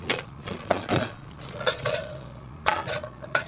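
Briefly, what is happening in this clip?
Metal cookware being handled.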